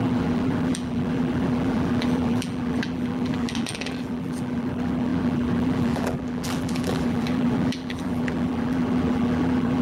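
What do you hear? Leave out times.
A steady hum, the loudest sound, with scattered sharp metal clicks and clinks from handling a minibike centrifugal clutch.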